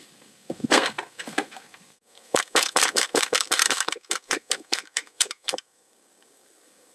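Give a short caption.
A few scattered knocks.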